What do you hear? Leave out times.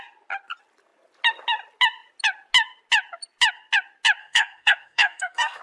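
Eurasian coot giving its flock-gathering call.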